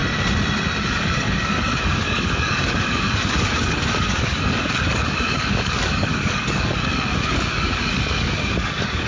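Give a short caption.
Water-powered funicular cliff railway car running down its steep track: a steady rumble of wheels on the rails with scattered clicks.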